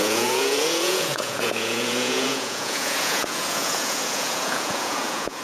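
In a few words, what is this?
motorcycle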